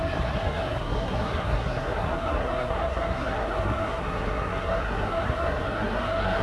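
Jet airliner engines running steadily: a constant whine over a low rumble.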